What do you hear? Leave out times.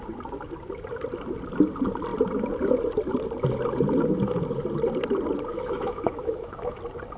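Muffled underwater noise picked up by a camera submerged in the sea.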